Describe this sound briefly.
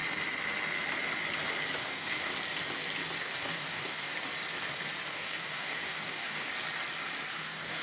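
Märklin H0 model trains running on the layout's track: a steady whir of the small electric motors and the rolling noise of the wagons passing.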